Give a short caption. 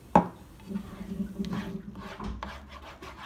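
A slotted spatula stirring and scraping chilli beans around a frying pan.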